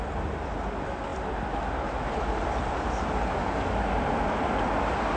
Anderlecht, Belgium - Traffic in Av Francois Malherbe
Louder traffic in this busier street. After walking past the quiet areas and gardens you definitely notice the difference here. The close cars prevent one from from hearing into the distance. Sound has closed in again.